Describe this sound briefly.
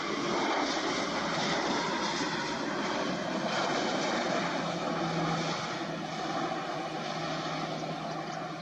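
An Airbus A319's CFM56 jet engines in reverse thrust on the landing rollout.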